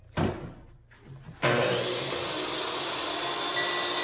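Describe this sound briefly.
A DeWalt miter saw cutting a tongue-and-groove ceiling board.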